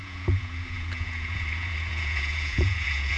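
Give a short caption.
Can-Am Maverick side-by-side's engine revving hard as it ploughs through a deep water-filled mud hole, the revs rising and dipping over and over, with water and mud splashing.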